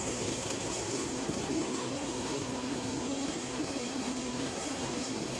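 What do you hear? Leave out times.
Freight train of tank cars rolling steadily past at close range: a continuous, even rush of steel wheels on rails that holds at the same loudness throughout.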